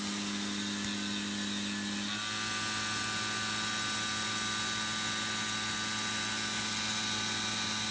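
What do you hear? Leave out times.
Tormach PCNC 770 CNC mill milling aluminium plate with a Shear Hog indexable cutter.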